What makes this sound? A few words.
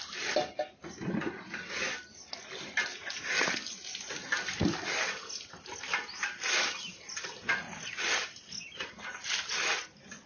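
water splashing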